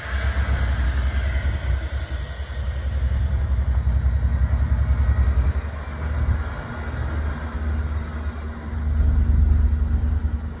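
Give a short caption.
Diesel engine of a 2015 Kenworth T680 day cab semi-tractor running as the truck moves.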